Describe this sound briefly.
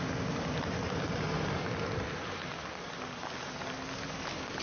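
The 5.2-litre V8 of a 1993 Jeep Grand Cherokee runs at low speed.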